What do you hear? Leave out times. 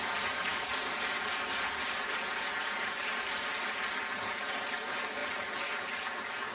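Water pouring steadily from a spout into a well trough, an even splashing rush.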